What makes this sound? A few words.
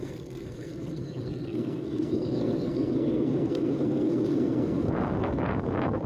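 longboard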